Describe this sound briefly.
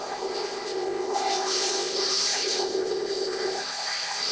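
CNC router spindle running with a steady high whine while its bit cuts a board.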